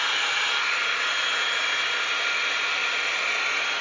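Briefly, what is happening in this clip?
Tymo hot-air blow-dry brush running steadily: a loud rush of air with a constant high motor whine, with the bristles working through the hair.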